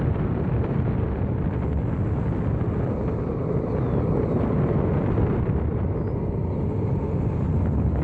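Sector 9 longboard's wheels rolling over asphalt, a steady rumble mixed with wind noise on the microphone.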